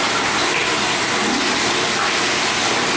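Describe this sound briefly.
Bathroom sink faucet running in a steady stream, water splashing over hands as they scrub a small plastic case under it.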